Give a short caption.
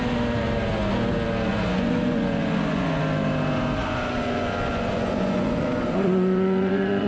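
Racing motorcycle's Yamaha RD350 two-stroke twin engine running hard on track, its pitch repeatedly climbing under acceleration and dropping away for corners, with stepped falls through the gears.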